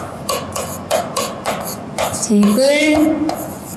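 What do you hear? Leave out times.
Marker pen writing on a board: a string of short, scratchy rubbing strokes as letters and marks are drawn.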